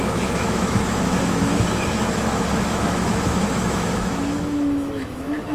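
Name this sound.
engine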